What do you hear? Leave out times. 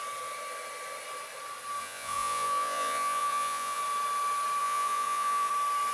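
Handheld blow dryer running steadily: airflow noise with a constant high whine.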